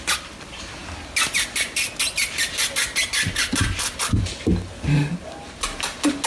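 Very young puppies, a litter of two-and-a-half-week-old Golden Mountain Doodles, squeaking: a fast, even run of short high squeaks, about six a second, with a few low grunts in the middle and a short pause before the squeaking picks up again near the end.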